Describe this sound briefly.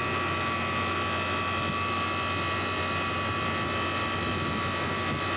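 Walk-in freezer condensing unit running: compressor and condenser fan making a steady drone with a low hum.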